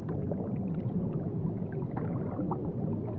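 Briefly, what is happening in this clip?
Aquarium water bubbling and gurgling: a steady low rush with frequent small pops of bubbles.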